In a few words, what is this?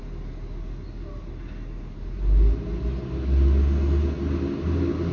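garbage truck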